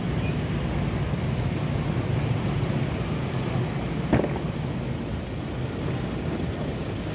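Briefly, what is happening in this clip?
Vehicle engines running in street traffic, a steady hum.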